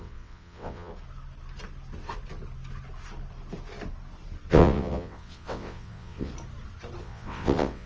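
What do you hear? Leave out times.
Irregular knocks and thumps of footsteps and handling on wooden floorboards in a small wooden passage.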